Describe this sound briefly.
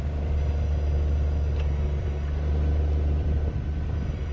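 Kubota BX25 subcompact tractor's three-cylinder diesel engine running steadily while it powers the backhoe hydraulics, the boom and bucket digging around a tree stump.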